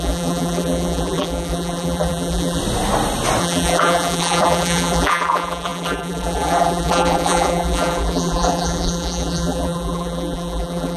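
Plastic toy dishes, cups and bowls clicking and knocking together as they are picked up and set down, in scattered single taps and a few quick clusters, loudest about halfway through. Twice in the second half, a short run of rapid, high chirps.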